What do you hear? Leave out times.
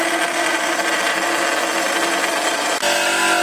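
Bench grinder running while a steel turning tool is pressed against its wheel to sharpen it, giving a harsh, steady grinding hiss.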